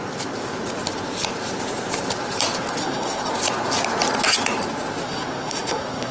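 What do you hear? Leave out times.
Scattered faint clicks and ticks of a precision Phillips screwdriver backing two tiny screws out of the base of a Microsoft Zune 30GB media player.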